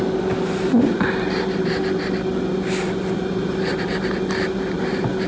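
Pencil sketching on paper: faint scratching strokes of the graphite over a steady low hum, with one brief low sound about half a second in.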